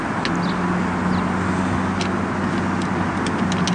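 A steady low engine hum of a vehicle, with scattered sharp clicks and a quick run of them near the end as hands and tools work on the door's window regulator mechanism.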